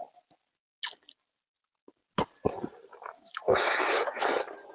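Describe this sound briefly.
Mouth sounds of a man eating rice and frog curry by hand: separate bursts of wet chewing and lip-smacking.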